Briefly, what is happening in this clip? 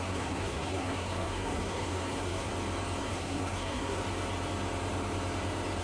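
Vapor blasting gun with a 3D-printed plastic nozzle spraying a wet abrasive slurry with compressed air onto a part: a steady, loud hiss over a steady machine hum.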